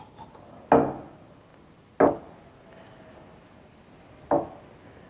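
A cup knocking against a stone countertop three times, the first about half a second in and the others roughly one and two seconds apart, each knock short and dying away quickly.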